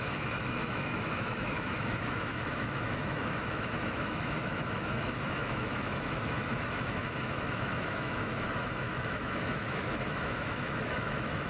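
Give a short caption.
Loud, steady jet noise from a parked Boeing 747, Air Force One, running on the ramp.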